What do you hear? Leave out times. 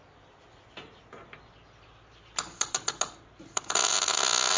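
MIG welder tacking steel plate: about six short arc strikes in quick succession.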